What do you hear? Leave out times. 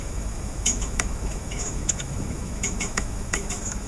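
Light, irregular metallic clicking from a homemade Hipps clock movement, its pawl and toothed wheel ticking as the free-running mechanism is pushed back and forth by the freely swinging pendulum.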